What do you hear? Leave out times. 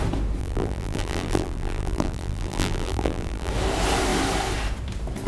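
Packaging being handled while the collectible is unboxed.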